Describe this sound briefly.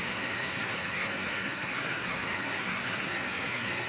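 Tractor diesel engines running steadily as a T-40 tractor tows an MTZ-82.1 tractor on a cable.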